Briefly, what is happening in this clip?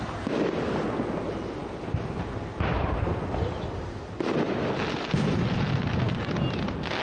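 Class 4 display firework shells bursting overhead.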